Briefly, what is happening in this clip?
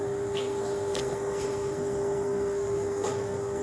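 Steady electrical hum at one pitch.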